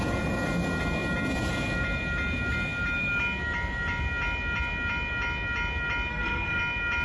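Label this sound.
crossing bell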